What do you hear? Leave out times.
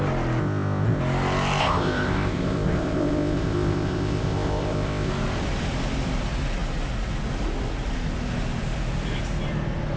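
Dodge Challenger Scat Pack 392's 6.4-litre HEMI V8, its resonators cut out, heard from inside the cabin as it pulls hard through the gears of its six-speed manual.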